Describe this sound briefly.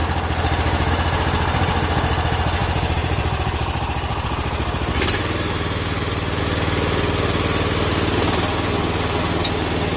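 Briggs & Stratton 420cc single-cylinder four-stroke engine on a Blackstone SG 420 stump grinder, just pull-started and running steadily.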